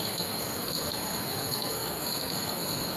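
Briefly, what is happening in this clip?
Tropical rainforest insect chorus: a steady, pulsing high buzz of crickets or similar insects over an even background hiss, with a few short bird chirps.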